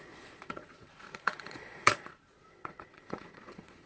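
Toy packaging being handled: light rustles and scattered small clicks of cardboard and card backing, with one sharper click about two seconds in.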